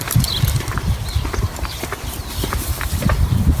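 Footsteps on a concrete sidewalk: a leashed vizsla puppy's paws and claws and the walker's steps, heard as irregular light clicks and taps over a low rumble.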